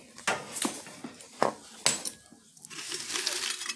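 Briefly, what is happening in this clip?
Metal tools and parts clinking and knocking as they are handled: a few sharp separate knocks.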